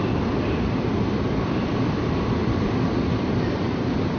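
Steady rumble of a Seoul Line 8 subway car running, heard from inside the cabin.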